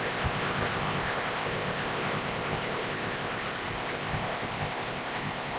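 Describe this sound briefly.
Waterfall pouring into a rock pool: a steady, even rush of falling water.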